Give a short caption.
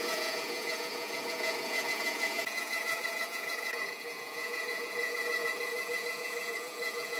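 Band saw cutting through a wooden burl log. The machine gives a steady running sound with a high ringing tone over it.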